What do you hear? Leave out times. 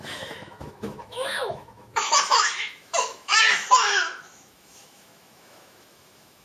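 A baby laughing.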